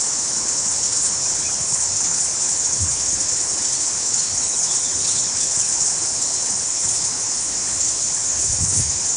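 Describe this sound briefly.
Steady high-pitched insect chorus, unbroken throughout, with a few faint bird chirps over it.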